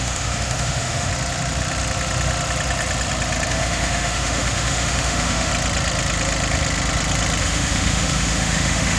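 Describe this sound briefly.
Small compact tractor's engine running under load as it pulls a plough through stubble, growing steadily louder as it comes closer.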